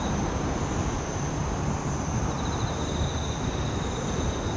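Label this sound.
cricket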